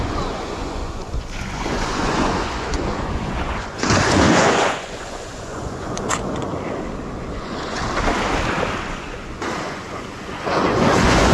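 Sea surf washing onto a beach, with wind on the microphone. The sound swells to two louder rushes, about three and a half seconds in and again near the end.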